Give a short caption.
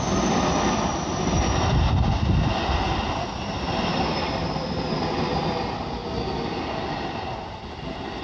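Electric commuter train passing through the crossing close by.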